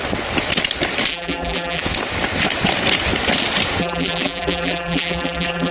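Footsteps crunching on railway track ballast, several sharp irregular crunches a second over a steady outdoor hiss.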